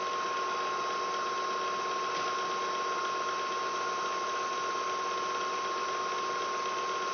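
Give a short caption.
Lagun vertical milling machine running steadily at 2500 RPM on power feed, its 1/4-inch end mill cutting a slot through plastic: a constant machine whine of several held tones over a hiss of cutting.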